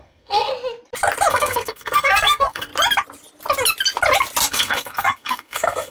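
Young children making repeated high-pitched squeals and babbling sounds in short wavering bursts, not words.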